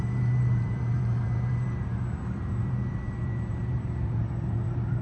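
Twin-propeller radio-controlled E-2D Hawkeye model plane flying overhead: a steady low propeller drone with a faint thin motor whine above it that rises and then falls near the end as the plane passes.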